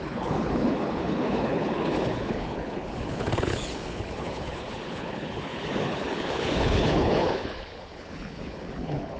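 Small surf breaking and washing up a sandy beach, with wind on the microphone; one wash swells loudest about seven seconds in, then eases off.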